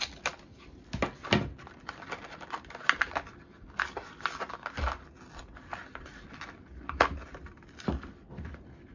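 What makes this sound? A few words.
scissors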